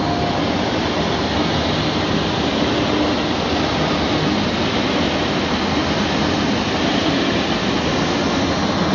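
Heavy horizontal lathe running: a steady, loud mechanical drone from its headstock gearbox and large drive motor with its cooling blower.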